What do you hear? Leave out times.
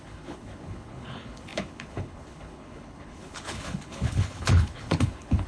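Akita dogs moving about and playing.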